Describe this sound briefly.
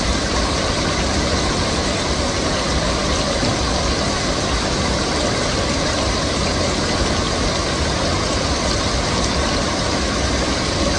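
Steady background noise, an even hiss with a low hum under it, with no distinct events.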